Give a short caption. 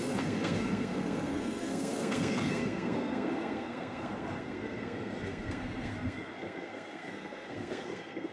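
Intercity train hauled by a V43 'Szili' electric locomotive rolling past, its passenger coaches making a steady rumble with clicking wheels over rail joints and points and a few brief high wheel squeals.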